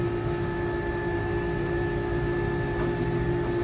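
Steady machine hum: a constant low drone with a fainter high whine above it, unchanging throughout, and one faint click about three seconds in.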